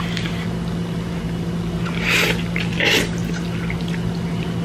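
A person slurping noodles off chopsticks: a soft drawn-in slurp a little after two seconds, then a shorter, louder one about three seconds in. A low steady hum runs underneath.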